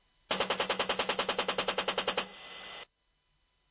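AH-64D Apache's 30 mm M230 chain gun firing a single burst of about twenty rounds, roughly ten shots a second for two seconds, starting about half a second in. A short steady hiss follows the burst and cuts off suddenly.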